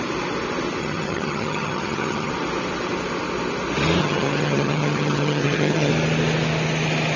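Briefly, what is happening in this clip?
Komatsu tracked excavator's diesel engine running under hydraulic load as it climbs onto a flatbed truck.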